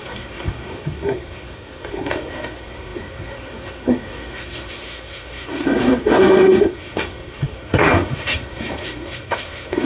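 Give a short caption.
Hand-stitching a leather welt onto a boot: an awl pushed through the leather and thread drawn through it, heard as faint scratching and rubbing with scattered small clicks.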